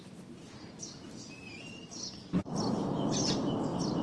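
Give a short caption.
Small birds chirping in many short, high calls, with faint scattered clicks.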